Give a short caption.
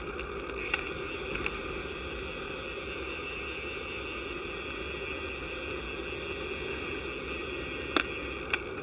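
Steady wind and road noise on a bicycle-mounted camera while riding a road bike, with a few sharp knocks from bumps in the road.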